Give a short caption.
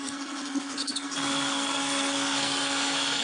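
A Onefinity CNC router's spindle runs with a steady hum while its 1/8-inch end mill drills a series of small holes through a cedar board, with a sharp click at each plunge.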